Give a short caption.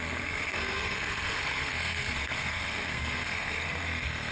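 Single-cylinder dual-sport motorcycle engine running as the bike rides up a dirt trail, heard from the rider's helmet camera with a steady rush of wind and trail noise.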